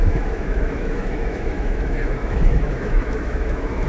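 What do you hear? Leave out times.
Four-wheel-drive vehicle crawling along a rough dirt canyon trail, heard from inside the cab: a steady low engine and drivetrain rumble, with a few knocks from bumps in the track.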